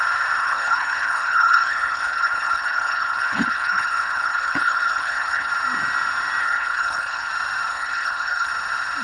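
Bitx40 40-metre SSB transceiver receiving band noise: a steady hiss from its speaker, cut off below the low voices, with a few brief faint chirps as the tuning encoder is turned across the band.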